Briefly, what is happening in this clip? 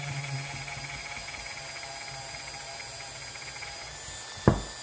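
Handheld Dremel rotary tool with a small felt buffing wheel polishing a golf iron head with buffing compound, in separate stretches.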